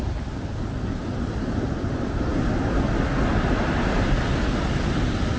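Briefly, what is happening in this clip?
Sea waves breaking and washing up a shingle beach.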